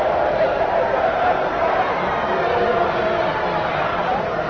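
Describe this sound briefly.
Wrestling crowd shouting and calling out after the match, many voices overlapping at a steady level, with single shouts standing out now and then.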